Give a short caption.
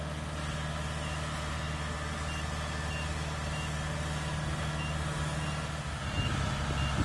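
Kubota DC70 Plus combine harvester's 70-horsepower engine running while its reversing alarm beeps steadily in a high tone.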